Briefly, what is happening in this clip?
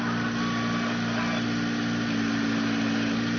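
John Deere 455E crawler loader's diesel engine running steadily under load, its pitch shifting slightly a few times.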